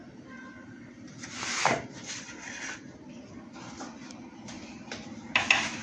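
Kitchen handling noises: a few short knocks and clatters of cookware being moved, the loudest about one and a half seconds in, over a steady low hum.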